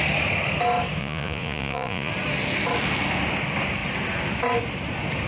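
Four short metallic clinks ringing out over steady road-traffic noise, the last one the loudest: metal tools striking parts at a dump truck's rear wheel.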